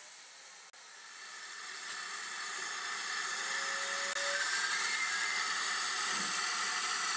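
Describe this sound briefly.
GWR 'Large Prairie' 2-6-2T tank locomotive 4160 getting its train away.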